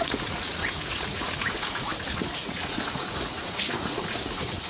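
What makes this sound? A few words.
insects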